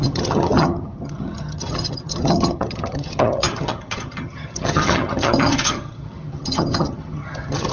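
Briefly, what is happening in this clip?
Metal tie-down chains rattling and clanking as they are handled.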